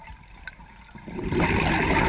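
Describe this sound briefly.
Scuba diver's exhaled breath bubbling out of the regulator underwater.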